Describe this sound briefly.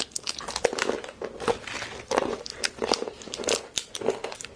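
Crinkling plastic snack wrappers being handled and snipped open with scissors, in an irregular run of rustles and clicks, with crunchy bites and chewing of a crisp snack bar.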